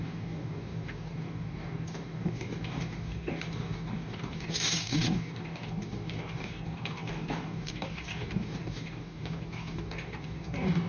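Handling of a glove-mounted ring scanner and its holster: small clicks and rustling over a steady low hum. About four and a half seconds in there is a short two-part rip as a hook-and-loop strap is pulled open, and a softer one near the end.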